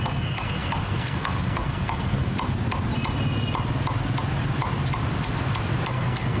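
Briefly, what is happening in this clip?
Meat cleaver chopping roast pork on a thick wooden chopping block.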